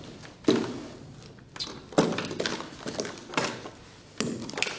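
Plastic markers and highlighters clattering and clicking on a desk as they are picked up, sorted and put down: a string of sharp knocks, several a second at times.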